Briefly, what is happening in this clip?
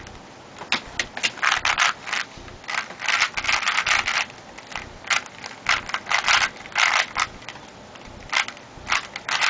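A 3x3 Rubik's cube turned fast in a timed speedsolve.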